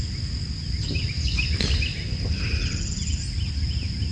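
Riverside ambience: a steady high insect drone with many short bird chirps and calls over it, including a brief rapid trill about three seconds in, and a low rumble underneath.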